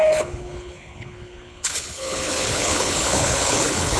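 Water spraying from a hose spray wand onto concrete: a short loud burst right at the start, then a click about two seconds in and a steady loud hiss of spray.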